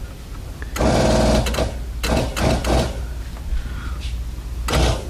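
Electric methanol injection pump of a Snow Performance stage-one kit running briefly about half a second in, a steady buzz, as the newly installed system is test-run. Then a few clicks and knocks of handling.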